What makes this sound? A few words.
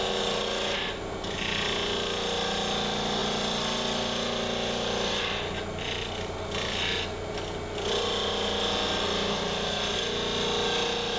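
wood lathe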